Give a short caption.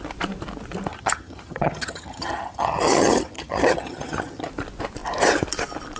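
Close-miked eating: wet chewing and smacking of mouthfuls of rice with tomato and egg, with sharp clicks of chopsticks against a ceramic bowl.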